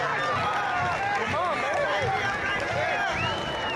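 Many voices of a football team and crowd chattering and calling out over one another, with several rising-and-falling shouts near the middle and the end.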